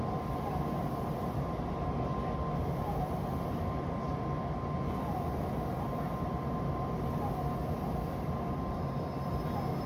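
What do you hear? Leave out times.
Odakyu 2000 series electric train running through an underground tunnel, heard from inside the front cab: a steady rumble of wheels and running gear with a steady high tone over it.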